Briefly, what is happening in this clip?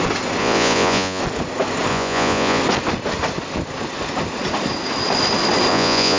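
Passenger train carriage running along jointed track, its wheels clattering steadily over the rail joints.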